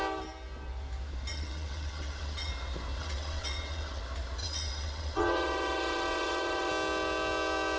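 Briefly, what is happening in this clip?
Norfolk Southern diesel freight locomotive blowing its air horn in the grade-crossing pattern: long, long, short, long.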